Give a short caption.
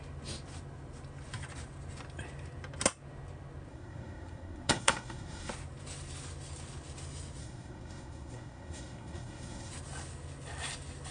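Kitchen handling noises.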